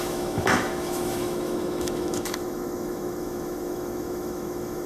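Small metal anchor screws being handled and set into the holes of a particleboard furniture panel: one sharp click just under a second in, then a few faint ticks, over a steady low room hum.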